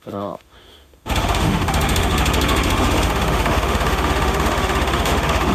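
A Ford tractor's diesel engine works hard as it backs a rear scraper blade into a heap of soil. It comes in abruptly about a second in and runs loud, with a fast, even firing beat.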